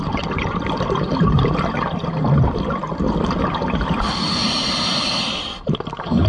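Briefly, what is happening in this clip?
Scuba diver breathing underwater through a regulator.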